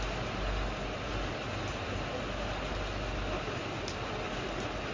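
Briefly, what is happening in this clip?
Steady rain falling on wet ground and into a puddle.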